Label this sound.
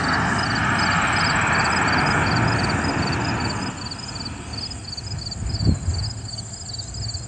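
jet airliner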